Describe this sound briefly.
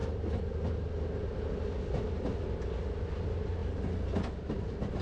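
Railroad motorcar (track speeder) running along the rails: a steady engine drone over a heavy rumble from the wheels, with a scattering of sharp clicks as the wheels pass over rail joints.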